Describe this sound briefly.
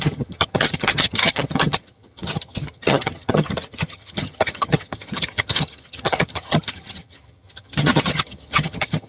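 Rigid foam insulation being broken and scraped by hand off the sheet-metal walls of a mini fridge cabinet: irregular crunching, crackling and scraping in spurts.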